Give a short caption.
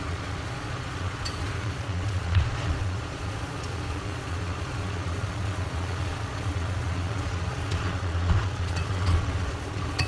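Chayote shoots and shrimp sizzling in a stainless steel pot over high heat as they are stir-fried with wooden chopsticks. A few sharp clicks are heard as the chopsticks knock the pot.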